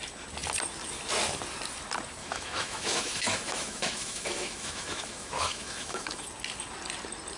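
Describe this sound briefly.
Two dogs playing in snow close by.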